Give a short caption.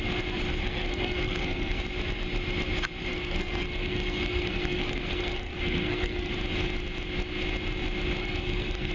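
Boeing 767-300ER cabin noise while taxiing: the jet engines' steady whine, with a constant low hum and a high tone, over a steady rumble and hiss.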